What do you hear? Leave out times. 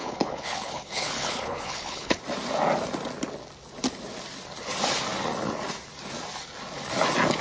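Perforated car wash sponge loaded with thick laundry-detergent foam being squeezed and kneaded by hand: wet squelching of sponge and foam in irregular swells, with a few sharp pops.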